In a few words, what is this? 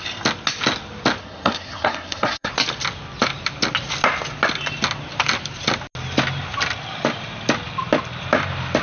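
mortar and pestle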